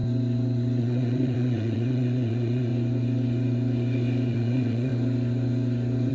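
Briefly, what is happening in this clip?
Tormek T4 sharpening machine's motor running with a steady low hum while a knife edge is drawn along its spinning leather honing wheel.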